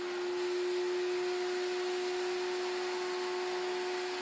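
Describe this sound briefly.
A machine motor running steadily and loudly, with a hum that wavers in pitch.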